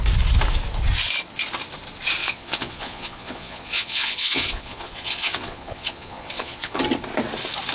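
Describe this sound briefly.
A knife cutting and peeling the sheaths off fresh bamboo shoots: irregular crisp cracks and rustles as the fibrous husks split and tear away.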